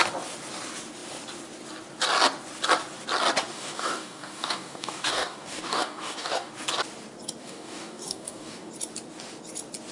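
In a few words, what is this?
dog brush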